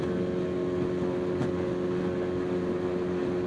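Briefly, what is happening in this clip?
Lake Amphibian's pusher engine and propeller running steadily, heard from inside the cabin, with a rushing of water along the hull.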